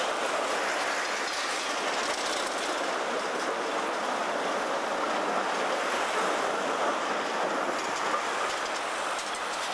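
Electric tram passing close by, its steel wheels running on the street rails in a steady rush of noise.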